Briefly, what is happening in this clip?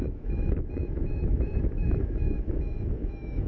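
Wind rushing hard over the microphone, with a paragliding variometer beeping in a quick series of short high tones that shift slightly in pitch.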